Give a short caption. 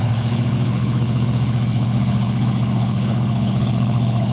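Engine of a full-track swamp buggy running as the buggy drives, a steady low drone that stays even throughout.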